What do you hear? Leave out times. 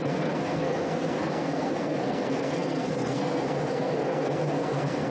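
Madrid Metro Line 1 train running through a tunnel: a steady, loud rumble of wheels on rail with a low motor hum underneath.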